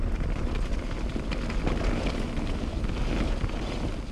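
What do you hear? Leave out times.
A vehicle pulling away and getting up to speed, with heavy wind rushing over the microphone.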